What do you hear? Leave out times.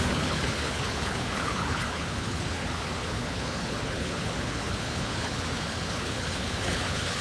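Rain-soaked city street: a steady hiss of rain and wet traffic, with a car passing on the wet road.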